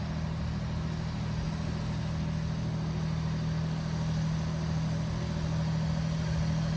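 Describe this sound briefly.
John Deere 8530's 9.0-litre six-cylinder diesel running steadily under heavy load while dragging a seven-furrow plough.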